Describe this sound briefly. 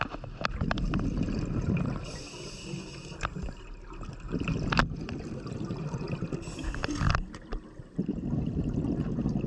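Scuba diver breathing through an open-circuit regulator, heard underwater: short hissing inhalations alternate with longer low, rumbling bubbling exhalations, several slow breath cycles. A few sharp clicks from the gear come in between.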